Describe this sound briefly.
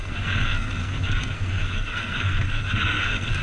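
Mountain bike descending a rocky dirt trail: tyres rolling and crunching over loose gravel and the bike rattling over bumps, with wind noise on the microphone. The noise grows louder as the speed picks up, with a few harder jolts.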